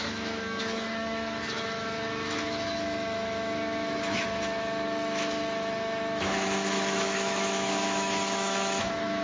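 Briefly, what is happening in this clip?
Fully automatic horizontal hydraulic baler running: a steady hum from its hydraulic pump and motor, whose tones step in pitch as the load changes, with scattered cracks from the waste paper and cardboard being pressed.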